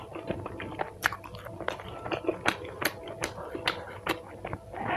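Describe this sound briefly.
A person chewing food, with a rapid, irregular run of sharp crunches throughout.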